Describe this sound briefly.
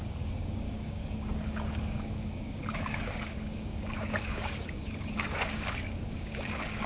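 Shallow water splashing in short, irregular bursts as the net is worked in a salt-pan pond, over a steady low hum and wind rumble.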